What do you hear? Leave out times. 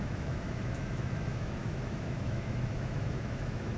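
Steady rumble and rush of a Boeing 787-10 airliner heard from inside the cabin, the engines and airflow running evenly.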